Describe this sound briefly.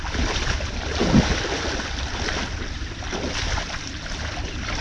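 Creek water flowing strongly through an opened beaver dam, with splashing and sloshing in the current.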